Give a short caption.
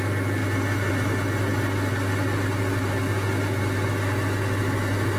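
Boxford metalworking lathe running steadily, a low motor and gear hum with a few steady higher tones, as a tool cuts at the centre of a spinning bar's end face.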